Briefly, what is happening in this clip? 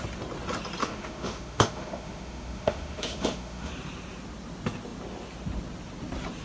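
Small plastic toy robot figures clicking and tapping as they are handled and set down on a wooden tabletop: a dozen or so short, sharp, scattered taps.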